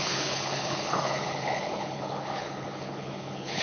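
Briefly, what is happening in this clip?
Water poured into the hot steam tray of a Häussler Primus electric stone oven flashing into steam with a loud hiss, to steam the oven as the loaves start baking.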